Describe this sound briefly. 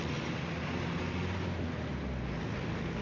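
Engine and road noise heard from inside a moving road vehicle.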